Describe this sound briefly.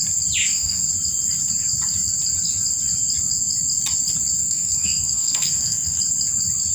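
A steady, high-pitched chorus of insects, with a few faint short chirps and small ticks now and then.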